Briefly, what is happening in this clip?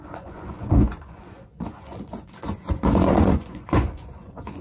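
A cardboard shoebox being handled and opened.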